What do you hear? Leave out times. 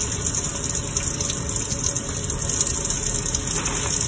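Tap water running steadily from a faucet into a utility sink while hands are washed under the stream.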